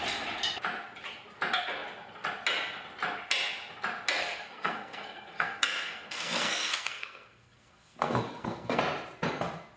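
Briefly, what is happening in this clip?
Irregular metal clanks and knocks of hand tools working on a go-kart frame.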